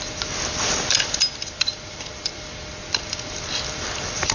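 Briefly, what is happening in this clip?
Small metal clicks and scrapes of needle-nose pliers and a small spring clip against the breaker-points post inside a Wico X type magneto, as the clip is worked over the points.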